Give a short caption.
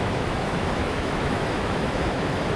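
Steady rushing roar of wind from a tornado tearing up a grove of trees, a sound like a waterfall.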